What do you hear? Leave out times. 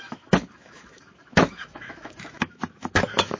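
Knife chopping on a cutting board, irregular sharp knocks as shark meat and ginger are cut, with hens clucking faintly in the background.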